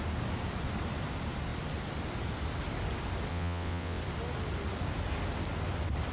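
Steady outdoor ambient noise, mostly a low rumble, with a thin steady high tone throughout and a soft low thump about five and a half seconds in.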